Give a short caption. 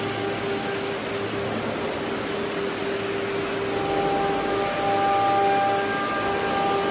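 CNC router's 9 kW HQD air-cooled spindle running at speed with a steady whine, its bit routing through a wooden sheet with a rough cutting hiss underneath.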